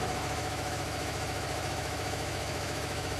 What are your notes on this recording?
Outside the factory, Zoom H4n +Rode NT4